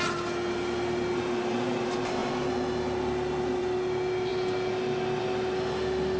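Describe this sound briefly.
Tigercat 718E wheeled feller buncher running under load, with a loud steady whine that slowly rises in pitch.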